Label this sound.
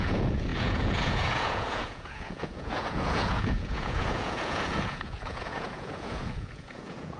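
skis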